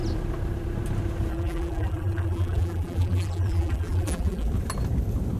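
Engine of an open safari game-drive vehicle running with a steady low hum, which stops about three-quarters of the way through.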